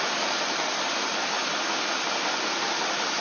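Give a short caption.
Steady, even hiss, like rushing water or rain.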